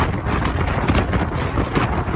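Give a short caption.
Running noise of a moving passenger train: the steady rush of its wheels on the rails, with wind buffeting the microphone held out beside the coach.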